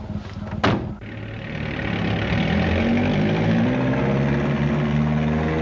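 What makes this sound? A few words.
vehicle engine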